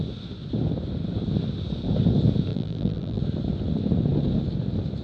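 Wind buffeting the microphone over the rush of water and spray off a Cirrus F18 catamaran's hull sailing fast, the noise surging and easing unevenly.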